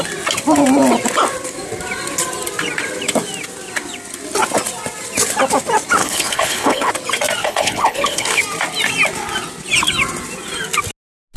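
Parrot-beak Aseel chickens clucking faintly in short, scattered calls, among frequent small clicks and taps.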